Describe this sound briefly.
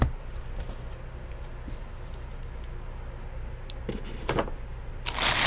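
Baseball cards tapped down onto a stack a few times.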